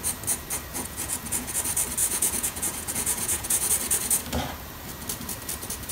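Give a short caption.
Colored pencil scratching faintly on toned paper in quick, short, evenly repeated hatching strokes, with a couple of brief pauses.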